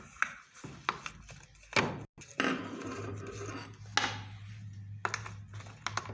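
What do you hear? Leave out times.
Metal-on-metal clicks, taps and knocks from a combination spark-plug wrench turning and coming off the chainsaw's bar-cover nuts, and from the steel guide bar and chain being handled: an irregular string of sharp ticks and clinks.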